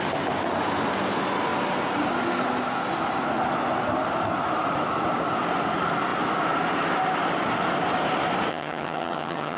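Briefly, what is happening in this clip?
Melbourne Z3-class tram running off along street tracks after pulling away from a stop, over steady road traffic noise.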